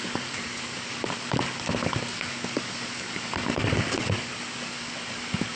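Bare feet stepping on wet, gritty sandy dirt in light rain: irregular soft crunches and sharp taps over a faint hiss, bunched in two clusters, about a second and a half and about four seconds in.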